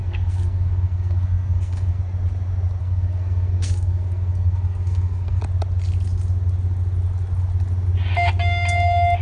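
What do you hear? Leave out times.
Diesel passenger-train locomotive idling with a steady low rumble, with scattered light clanks.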